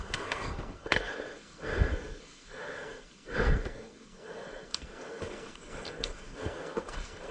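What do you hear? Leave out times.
Hiker's footsteps climbing a rocky trail, irregular scuffs and knocks on stone and grit, with breathing close to the microphone.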